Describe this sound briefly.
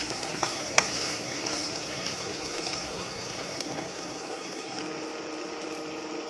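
Potato strips with sliced onion and green chillies sizzling steadily as they fry in a non-stick pan, with a metal spoon clicking and scraping against the pan now and then as they are stirred.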